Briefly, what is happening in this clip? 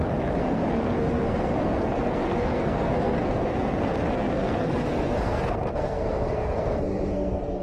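Yamaha R6 sportbike's inline-four engine running at highway speed under heavy wind noise.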